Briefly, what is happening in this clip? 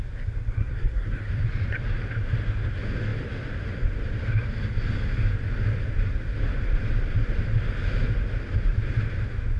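Wind buffeting the action camera's microphone during a downhill run, over the steady hiss of sliding on packed, groomed snow.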